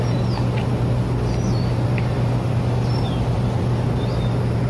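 Small birds chirping, short quick notes sliding up or down in pitch about once a second, over a steady low hum.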